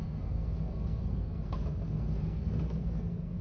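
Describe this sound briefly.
Scania N230UD double-decker bus's five-cylinder diesel heard from inside the passenger saloon while driving, the engine note rising and dropping several times as it pulls through the gears, over a steady road rumble.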